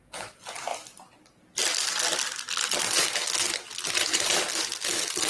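Crinkling, rustling noise close to a microphone that starts suddenly about one and a half seconds in and keeps going, dense with fine crackles.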